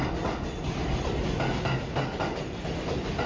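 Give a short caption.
R142A subway train pulling away from an elevated station.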